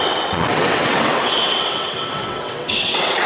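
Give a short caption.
Squash rally.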